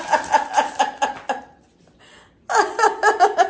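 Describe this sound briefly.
A person laughing hard in two long bursts of rapid, pulsing laughs.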